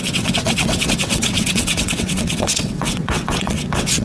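Crayon rubbed hard back and forth across paper, filling in a band of colour with rapid, even scratchy strokes. A few sharper clicks come about three seconds in.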